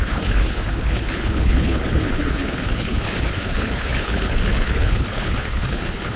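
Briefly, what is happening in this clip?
Heavy typhoon rain falling steadily, a dense even hiss over a low rumble.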